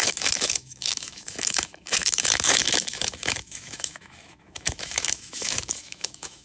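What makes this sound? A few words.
card pack wrapper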